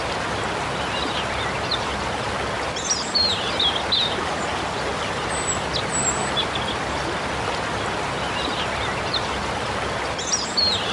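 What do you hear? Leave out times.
Background ambience track.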